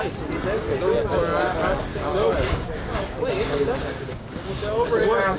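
Men's voices talking and calling out at a moderate level, with a louder voice from about four and a half seconds in.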